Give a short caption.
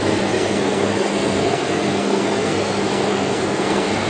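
Steady machinery noise from a banana chip frying production line: the conveyor fryer's outfeed, a vibrating de-oiling screen and air-cooling fans running together as a continuous even rush with a steady hum underneath.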